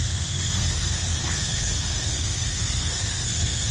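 A steady, high insect chorus in the trees, with a low rumble underneath.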